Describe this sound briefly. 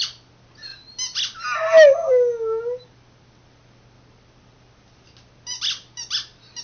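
Bully-breed dog howling in short, squeaky yowls that each slide down in pitch, repeated in bursts with brief pauses between them.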